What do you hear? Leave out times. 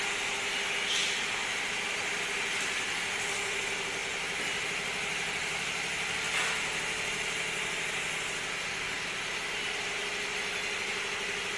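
Steady machine hum with a few held tones, with no strokes or rhythm.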